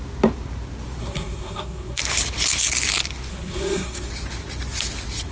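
A sharp knock about half a second in, then a thin plastic wrapper rustling and tearing open for about a second as a disposable face mask is taken out of its packet, with a few light clicks near the end.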